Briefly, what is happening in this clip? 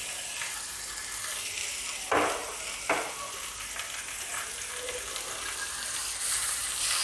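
Thin marinated chicken pieces sizzling in soybean oil on a flat tawa griddle, a steady frying hiss.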